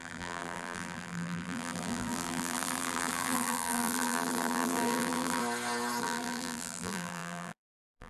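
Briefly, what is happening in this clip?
Racing car engine at high revs approaching and passing close: its note dips briefly at a gear change.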